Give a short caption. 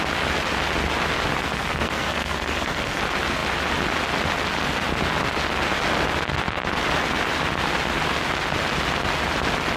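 Steady hiss and faint crackle of an old film's optical soundtrack between stretches of narration.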